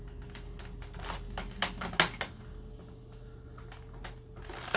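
Clear plastic blister tray being handled, giving scattered light clicks and crackles, fewer around the middle.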